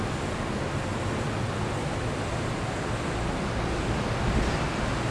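Steady low rumble of industrial machinery, swelling slightly a little under four and a half seconds in.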